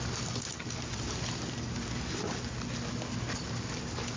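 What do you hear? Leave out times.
A steady low hum runs under scattered sharp knocks and clatter of people moving about with gear, with faint indistinct voices.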